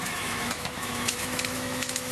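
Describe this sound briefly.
Burning wooden house crackling and popping irregularly over the steady drone of a running fire engine.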